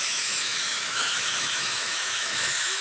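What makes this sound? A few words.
hair dryer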